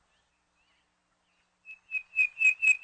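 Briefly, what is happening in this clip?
Small bird calling.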